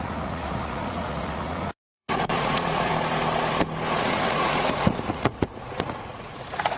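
Piper Archer II's 180-horsepower four-cylinder Lycoming engine running at low power on the ground, heard from inside the cabin. The sound breaks off briefly about two seconds in, then the steady engine drone resumes with several sharp clicks and knocks in the second half.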